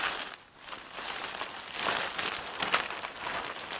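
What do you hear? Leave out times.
Plastic sheeting crinkling and rustling as it is handled and spread out, with uneven sharper crackles.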